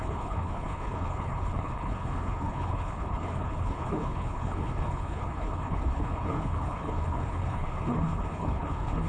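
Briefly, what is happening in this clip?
Steady hiss and hum of a trail camera's microphone with a faint steady whine, broken by a few faint short sounds.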